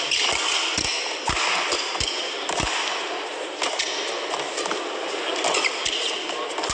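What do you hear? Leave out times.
Badminton rally: irregular sharp racket hits on the shuttlecock and players' footfalls on the court, over a steady background noise of the arena crowd.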